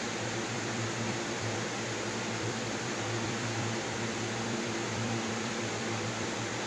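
A steady hiss with a low hum and fainter higher hum tones under it, unchanging throughout.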